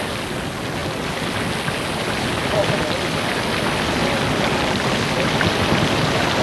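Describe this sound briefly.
A geyser erupting: a steady rushing hiss of boiling water and steam jetting from the vent, growing gradually louder.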